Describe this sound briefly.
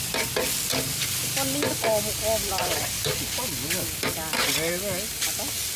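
Yellow noodles and greens sizzling on a large flat metal pan while a metal spatula stirs and tosses them. The spatula scrapes and clacks against the pan irregularly over a steady frying hiss.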